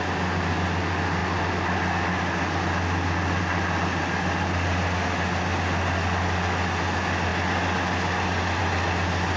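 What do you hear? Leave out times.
Stone flour mill (atta chakki) plant running steadily: belt-driven stone grinding mills and their electric motors making a constant low hum under a dense mechanical rush.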